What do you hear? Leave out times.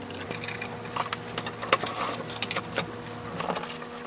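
Cables and speaker wire being handled and plugged into the back panels of powered bookshelf speakers: scattered light clicks, rattles and rustles.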